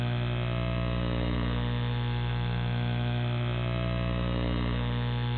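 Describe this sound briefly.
Steady electrical hum with a dense stack of overtones, unchanging throughout.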